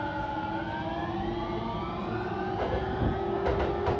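Electric train's inverter and traction motors whining, several tones rising slowly in pitch as it pulls away, with a few sharp clacks about three to four seconds in.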